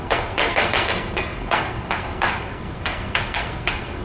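Chalk writing on a chalkboard: an irregular run of sharp taps and short scratchy strokes, about three a second, as letters are written.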